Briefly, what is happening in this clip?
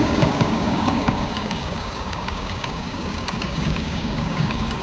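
HO scale model freight train rolling past: a steady rumble of the diesel locomotive and cars on the track, with scattered light clicks from the wheels.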